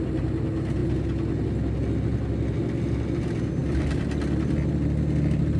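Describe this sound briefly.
Scania K420 coach's rear-mounted six-cylinder diesel engine running steadily under way.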